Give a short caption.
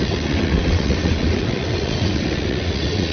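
Freight cars of a fast-moving BNSF manifest train rolling past, a continuous noise of steel wheels on rail.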